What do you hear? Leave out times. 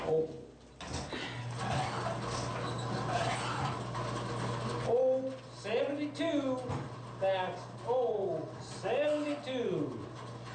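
Indistinct speech that the recogniser could not make out, over a steady low hum.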